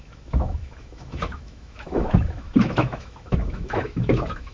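Spoon scraping and clicking in a plastic tub and close crunching of cornflakes being eaten, in irregular short crackles with low knocks.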